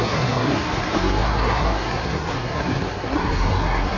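Lifted Land Rover Discovery 4x4 driving through a shallow river: the engine runs under load while water rushes and splashes around the wheels. The engine's low note swells about a second in and again near the end.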